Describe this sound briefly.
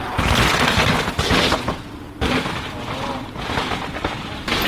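Downhill mountain bikes ridden flat out over wet roots and rocks.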